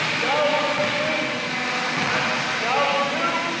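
Electric propeller motors of a 15-foot nylon remote-control blimp whirring, a whine that comes and goes and slides up and down in pitch as the throttle changes.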